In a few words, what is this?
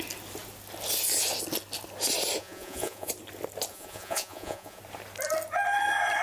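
rooster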